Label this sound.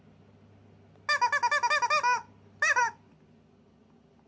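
squeaky toy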